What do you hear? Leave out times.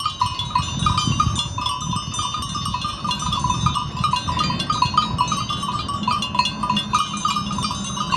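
Outdoor ambience of a sheep pasture: a steady, dense high-pitched chorus over a low rumble.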